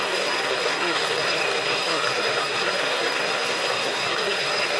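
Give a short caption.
Metal lathe running under power as its carbide turning tool takes the final finishing pass along a metal shaft. A steady machine hum with a few constant tones holds an even level throughout.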